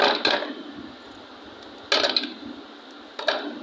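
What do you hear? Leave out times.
Oreo biscuits snapped by hand and dropped into the plastic bowl of a manual food chopper.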